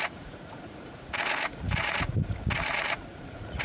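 Camera shutter firing in rapid bursts: five short runs of fast, even clicks. A low thump comes about two and a half seconds in.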